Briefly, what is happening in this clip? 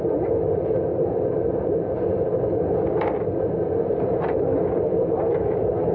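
A loud, steady droning hum with several overtones, under scattered light clicks and taps.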